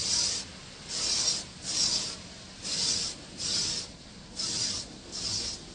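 Automatic car wash working over the car, heard from inside the cabin: a steady low rumble with a hissing swish that repeats evenly, a little more than once a second.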